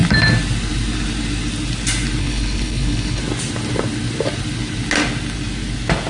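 Diced bell peppers and tomato sizzling in a nonstick frying pan as they are stirred, with a few sharp clicks of the utensil against the pan, the loudest about four and a half seconds in.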